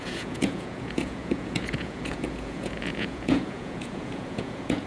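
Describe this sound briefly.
A cat clawing at the edge of a cardboard box: irregular scratches and sharp clicks as its claws catch and tear the cardboard.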